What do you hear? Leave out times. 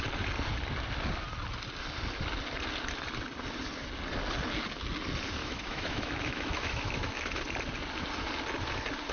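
Wind rushing over the microphone over the steady rumble of a mountain bike riding a dirt trail, with many small knocks and rattles throughout.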